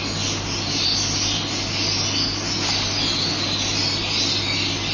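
Steady background hiss with a faint low hum, no distinct event.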